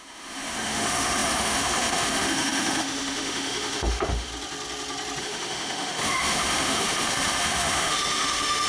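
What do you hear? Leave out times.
Bandsaw with a narrow wood blade running and cutting through 21 mm birch plywood: a steady whirring hiss that jumps in level abruptly a few times.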